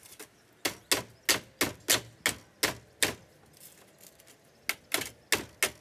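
Hammer tapping the greenhouse's roof flashing upward, quick sharp knocks about three a second, in two runs with a short pause between them.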